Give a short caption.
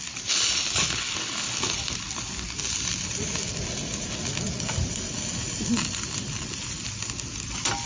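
Chicken drumsticks sizzling on the wire grate of a small charcoal grill. The hiss swells louder several times and is broken by a few sharp clicks as wooden chopsticks turn the pieces on the grate.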